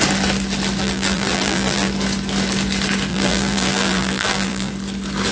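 Thin plastic produce bag crinkling as it is handled, with one sharper crackle about four seconds in.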